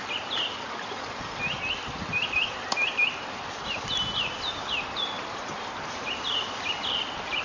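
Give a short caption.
Small songbird singing: quick groups of short repeated chirps over a steady hiss of running water.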